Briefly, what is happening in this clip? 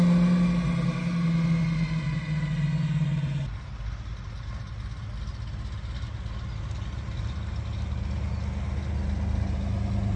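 Classic car engines running at low speed on the drive. One car's engine grows louder and passes, with a high whine that rises in pitch as it comes up.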